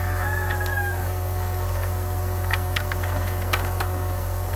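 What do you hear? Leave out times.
Scattered clicks of computer keyboard keys being typed, over a steady low hum.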